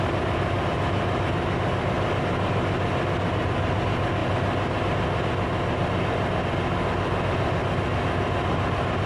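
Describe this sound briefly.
Steady engine-room machinery noise aboard a cargo ship: a constant loud hum with a few held tones and no change. The main engine is stopped with its crankcase doors open, so this is other machinery running in the engine room.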